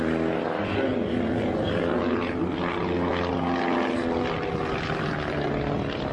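Propeller-driven aerobatic biplane's piston engine running, its pitch wavering and shifting as the plane tumbles and dives.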